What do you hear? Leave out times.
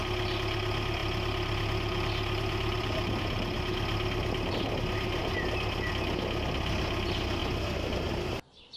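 Small motor of a homemade model tractor running steadily with an even engine-like hum as it pulls a spiked harrow through sand.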